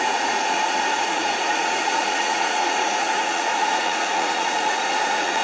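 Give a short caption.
Small double-acting oscillating V-twin model steam engine (PMR V-twin) running fast on steam from a Saito BT1L boiler.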